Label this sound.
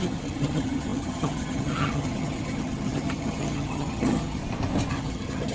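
tow truck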